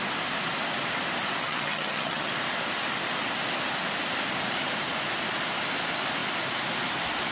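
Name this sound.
waterfall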